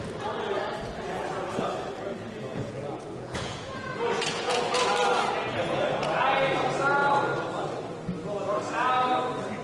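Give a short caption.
Wheelchair basketball being played in an echoing gymnasium: a basketball bouncing on the wooden court a few times.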